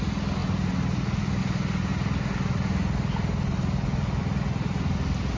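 An engine running steadily with a low, even hum, over a steady background hiss.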